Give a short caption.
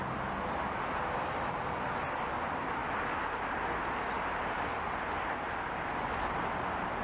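Dense, steady highway traffic noise, the continuous hiss of tyres from cars and trucks passing beneath the overpass.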